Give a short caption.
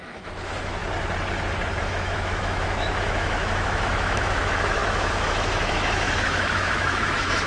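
A heavy diesel engine running steadily with a low, even hum.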